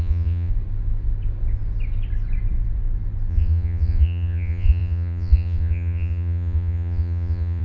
梗枋漁港, Yilan County - Fish Port
Fish Port, Traffic Sound, Birdsong sound, Hot weather